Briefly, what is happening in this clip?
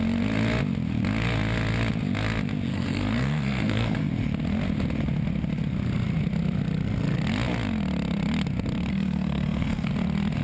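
Off-road dirt bike engine, heard close from the bike's own mounted camera, revving up and down as the rider accelerates, shifts and backs off along a rough dirt race track; its pitch keeps rising and falling.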